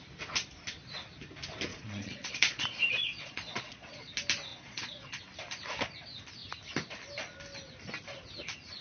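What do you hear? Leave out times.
Dry leaves crackling and rustling as they are handled.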